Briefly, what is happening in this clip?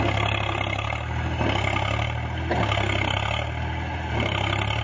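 Diesel tractor engine working hard while stuck in deep mud, its rear wheels churning.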